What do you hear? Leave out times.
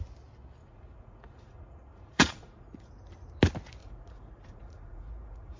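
Axe chopping firewood.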